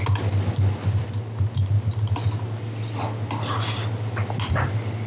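Typing on a computer keyboard: a run of irregular, quick key clicks over a steady low hum.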